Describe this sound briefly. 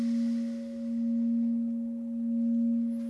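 Film score of sustained pure tones.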